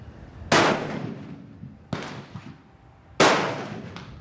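Rifle shots from sighting in a hunting rifle: four sharp reports, the first and third much louder, each trailing off in a short echo.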